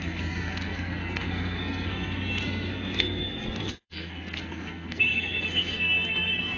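Steady engine hum of a moving vehicle carrying the camera along the road, with a high steady tone sounding twice. The sound drops out for a moment about three and a half seconds in.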